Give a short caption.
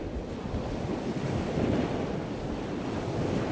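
Wind buffeting the camera's microphone.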